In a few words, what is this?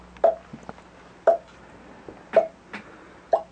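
mouth pops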